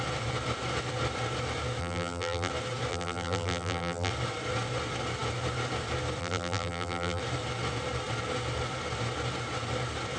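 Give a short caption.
Super 8 film projector running: a steady motor hum and mechanical whir with a constant low drone, unchanged throughout.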